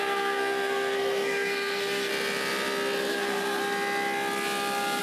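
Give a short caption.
Woodmaster 725 planer with a helical cutterhead taking a pass on a walnut slab.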